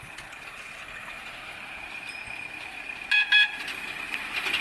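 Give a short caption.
Road noise from a moving motorcycle.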